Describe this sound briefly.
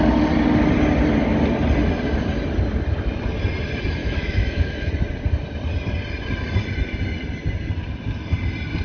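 EP2K electric locomotive and its long train of double-deck passenger coaches passing at speed.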